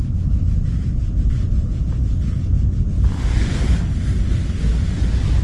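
Wind buffeting the microphone, a steady low rumble, with two brief louder gusts of hiss about three seconds in and again near the end.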